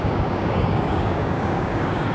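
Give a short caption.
Steady outdoor noise of wind and distant city traffic.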